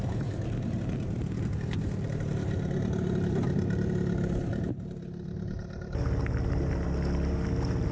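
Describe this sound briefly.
Outboard motor driving a small boat at speed.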